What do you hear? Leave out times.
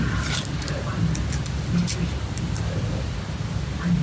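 A few short, faint scrapes and clicks as a comb is pressed and worked along the glued lace of a lace-front wig at the hairline, over a low steady hum.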